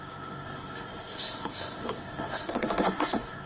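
Small plastic bottle of two-stroke oil draining upside down into a plastic gas can, glugging as air bubbles back into it: faint at first, then a quick run of gurgles and clicks in the last second or so.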